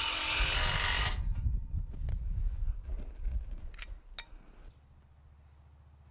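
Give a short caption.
Power tool running in several bursts while hardware is fastened on a lawn tractor's mower deck.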